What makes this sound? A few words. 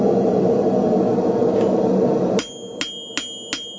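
hammer and anvil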